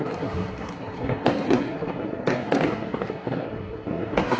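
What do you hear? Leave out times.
Fireworks going off all over a city: an unbroken stream of overlapping bangs, pops and crackle from rockets and firecrackers, with no single burst standing out above the rest.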